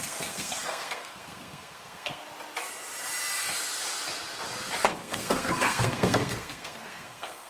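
Skateboard and skater slamming onto a plywood mini ramp in a failed drop-in: one sharp bang about five seconds in, then a second of knocks and scuffs as he falls and slides across the wood, over a steady hiss.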